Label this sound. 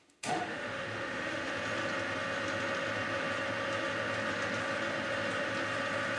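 lathe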